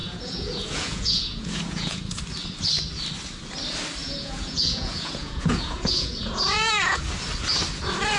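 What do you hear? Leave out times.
Calico cat meowing: three drawn-out meows.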